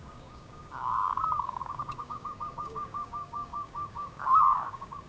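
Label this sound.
zebra dove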